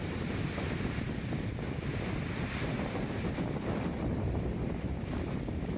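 Mississippi River water pouring over the St. Anthony Falls spillway and churning through the rapids below in heavy flow: a loud, steady roar of rushing water, with wind buffeting the microphone.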